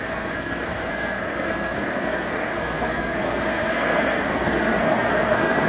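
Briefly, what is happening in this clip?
Boeing 747-100's Pratt & Whitney JT9D turbofan engines running, a steady rush with several high whining tones.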